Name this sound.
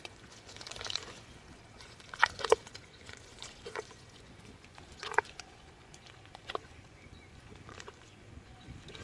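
footsteps in mud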